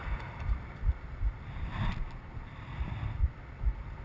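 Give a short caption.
Wind buffeting the microphone of a bike-mounted camera while riding, over road and traffic rumble.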